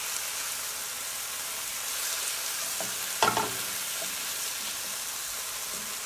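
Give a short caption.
Stir-fry of chicken and vegetables in soy sauce sizzling steadily in a nonstick skillet as it is stirred with a spatula.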